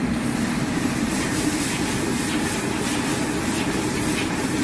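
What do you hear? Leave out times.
Commercial gas wok range running with a steady rushing noise, mixed with a tap pouring water into a pot beside the wok. Scattered clinks of the cooking utensil against the steel wok sound through it.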